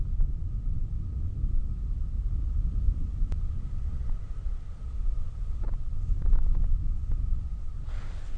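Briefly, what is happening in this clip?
Wind buffeting the microphone.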